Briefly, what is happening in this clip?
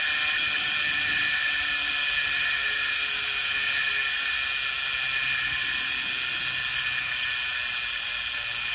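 Revox B710 cassette deck fast-rewinding a cassette: a steady, high whir of the transport and the spinning tape reels.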